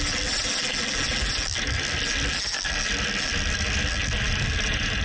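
Spinning reel working against a hooked walleye on the line, a steady mechanical whirring and ratcheting of gears and drag that starts abruptly just after the beginning.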